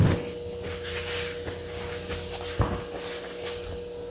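Handling of a brake master cylinder and shop rag on a steel work cart: one sharp knock about a quarter second in, a fainter click near three seconds and light rustling, over a faint steady hum.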